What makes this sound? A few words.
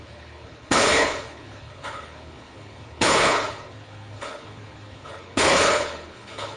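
barbell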